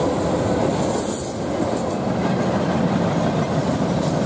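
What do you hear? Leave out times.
CSX freight train rolling past at close range, its cars running over the rails with steady clickety-clack and high-pitched wheel squeal coming and going.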